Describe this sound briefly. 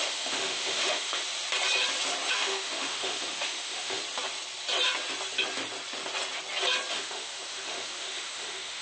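Tomato, onion and spice masala frying in oil in a pan with a steady sizzle, stirred with a spoon that scrapes and clicks against the pan now and then. It is being fried until the raw smell of the tomato cooks off.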